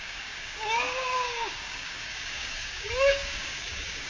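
Water rushing through an enclosed water-slide tube under an inflatable ring, a steady loud hiss. Over it the rider lets out a long drawn-out 'o-o' exclamation about a second in and a short rising one near the end.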